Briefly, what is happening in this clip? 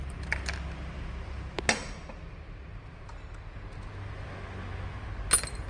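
Small metal parts and tools clicking and clinking as a diesel injection pump is taken apart by hand.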